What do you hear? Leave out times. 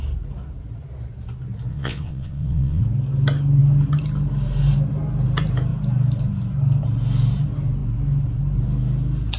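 Close-miked chewing of a mouthful of food.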